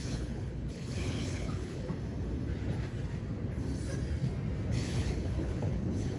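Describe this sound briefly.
CSX coal train's cars rolling past close by: a steady rumble of steel wheels on the rails with clicking over the joints and high-pitched wheel squeals that come and go.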